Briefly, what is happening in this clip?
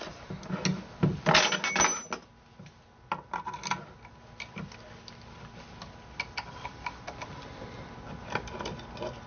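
Small metal parts of an old Foredom Series H flex-shaft motor clicking and clinking under hand: acorn nuts and washers are handled and the motor housing is worked apart to expose the armature.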